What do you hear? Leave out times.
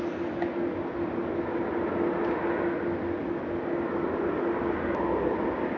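A steady machine-like hum with a constant low tone, starting abruptly after a brief moment of dead silence.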